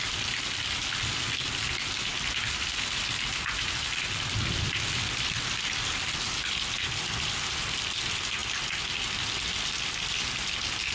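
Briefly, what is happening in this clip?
Heavy rain falling steadily onto a rooftop terrace, a dense patter of drops striking the deck and parapet.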